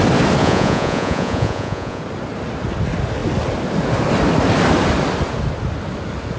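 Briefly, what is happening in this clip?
Small waves breaking and washing up on a sandy beach.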